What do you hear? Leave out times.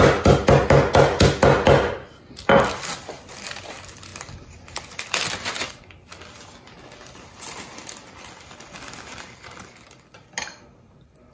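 Wooden rolling pin pounding peanuts in a plastic bag on a countertop.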